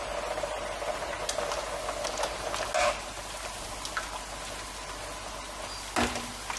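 A metal ladle clinks sharply twice as hot pickling brine is ladled from a steel pot into glass jars of cucumbers: once loudly about two and a half seconds in, once more softly near the end, over a faint steady hiss.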